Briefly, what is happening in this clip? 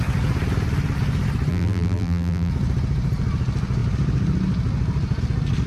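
Motorcycle engine idling steadily close by, a fast even low putter with no revving.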